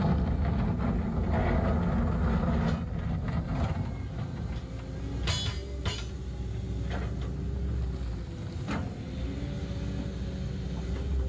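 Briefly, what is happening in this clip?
Hydraulic excavator digging a trench in clay.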